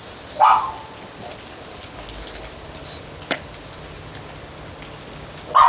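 Pug barking twice, about five seconds apart, the second bark slightly louder, with a faint click between them.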